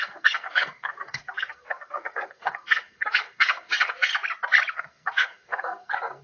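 Chukar partridge calling a steady, rapid series of short clucking notes, about four a second.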